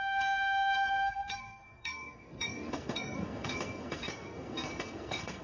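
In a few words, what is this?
train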